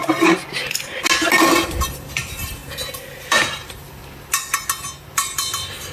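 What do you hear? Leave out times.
Sheet-metal cover plate and screwdriver being handled on an inverter charger's terminal compartment: scattered metallic clicks and clinks.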